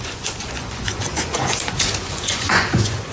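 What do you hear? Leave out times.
Scissors cutting through a thermoformed plastic sheet, trimming the excess from a dental whitening tray: a run of short, sharp, irregular snips.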